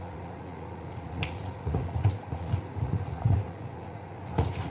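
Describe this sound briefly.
Wooden spoon stirring and turning thick potato-and-oat fufu dough in a nonstick saucepan: irregular knocks of the spoon against the pan and wet squelches of the dough, over a steady low hum. This is the stage of working the fufu on the heat until it becomes smooth and stretchy.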